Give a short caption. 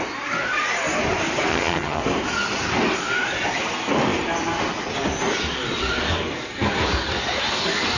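Radio-controlled short-course trucks racing past close by, their electric motors whining up and down in pitch as they accelerate and brake, over steady tyre noise, with a few sharp knocks.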